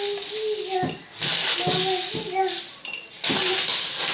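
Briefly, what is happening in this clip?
A wire whisk beating semolina batter in a plastic bowl, heard as repeated bursts of swishing and scraping with short pauses between them. Faint voices run in the background.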